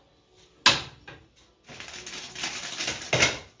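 A metal spoon set down with a sharp clack about a second in, then about two seconds of crinkly rustling and light clatter as things on the kitchen counter are handled.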